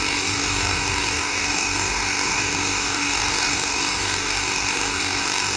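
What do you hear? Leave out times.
Ryobi cordless tire inflator running steadily, pumping air into a freshly mounted dirt bike tire to seat the bead, which usually pops up at about 16 to 20 psi. Its battery is running a little low.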